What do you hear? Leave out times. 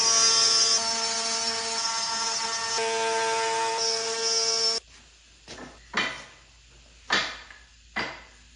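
A handheld trim router running steadily at high speed as it cuts along a wooden board.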